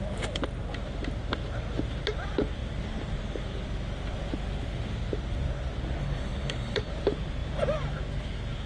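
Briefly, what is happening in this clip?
Small electric motor of an RC rock crawler whining and wavering in pitch as the throttle changes, while the truck crawls up a wooden pallet obstacle.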